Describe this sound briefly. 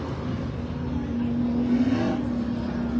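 Limited late model race-car engines droning steadily at low speed under caution.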